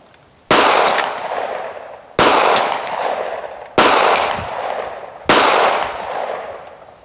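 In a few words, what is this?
rifle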